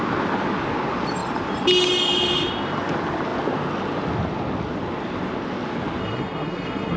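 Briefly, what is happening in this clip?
Steady city traffic and rushing air from riding a bicycle along a busy street.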